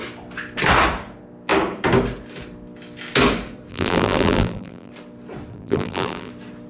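Sharp metal clanks and knocks as steel truck-bed side pieces are clamped down tight at the end, with a longer clattering scrape about four seconds in. A steady low hum runs underneath.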